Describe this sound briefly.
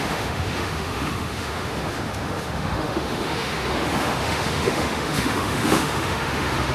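Steady rushing noise of wind, with the fluttering low rumble of wind buffeting the microphone.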